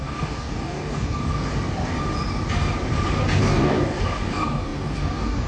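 Steady low background rumble with a faint high whine, swelling a little around the middle.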